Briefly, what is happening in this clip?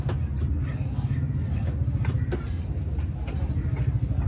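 Large knife slicing fish on a wooden chopping block, giving short sharp knocks at irregular intervals, over a steady low engine rumble.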